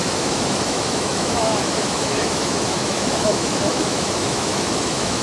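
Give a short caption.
Steady rushing noise of moving water, even and unbroken.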